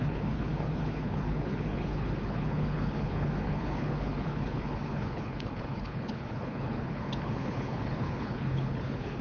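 Engine and tyre noise of a Mahindra SUV heard from inside the cabin while it drives along a road: a steady hum whose engine note drops slightly about halfway through, with a few light ticks.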